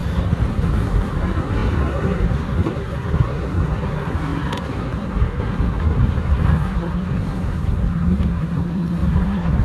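An engine running with a steady low hum, under a continuous rushing noise and wind on the microphone.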